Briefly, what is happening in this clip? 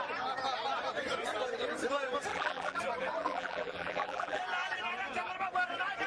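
A crowd of people talking at once, many voices overlapping into a continuous chatter.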